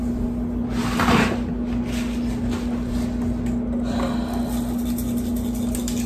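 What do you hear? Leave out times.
Aluminium foil crinkling with many small crackles as it is folded around a baking tray.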